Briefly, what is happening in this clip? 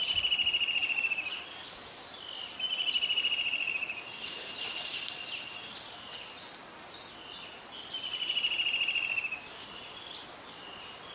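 Forest insect sounds: a steady high whine.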